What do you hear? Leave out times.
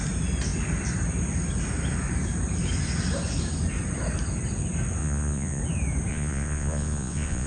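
Garden ambience: a steady, high-pitched insect trill, like crickets, runs throughout, with scattered short bird chirps and a low background rumble.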